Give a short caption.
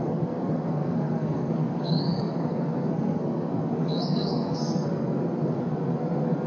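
Steady hum of distant road traffic, its lowest rumble filtered out.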